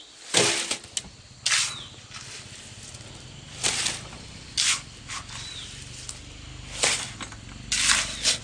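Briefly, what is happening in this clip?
Irregular sharp knocks and taps of hand work, some close together.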